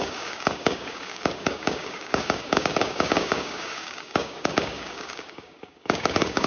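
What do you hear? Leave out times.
Fireworks going off in a dense, rapid barrage of bangs and crackles. The barrage breaks off abruptly and resumes several times.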